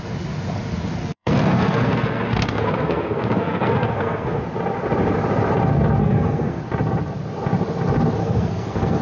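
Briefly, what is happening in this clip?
Rolling thunder rumbling almost without pause, swelling and fading, over falling rain.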